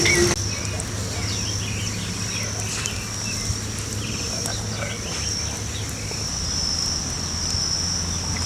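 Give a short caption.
Steady high chirring of insects, pulsing without a break.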